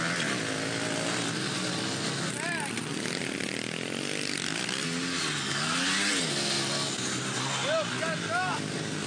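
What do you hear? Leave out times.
Several small four-stroke pit bikes revving and racing past, their engine pitch rising and falling with each pass.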